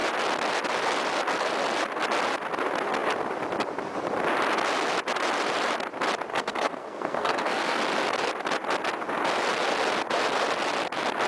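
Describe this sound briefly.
Heavy wind rush on the microphone of a vehicle moving at road speed, a loud steady roar broken by frequent sharp buffets.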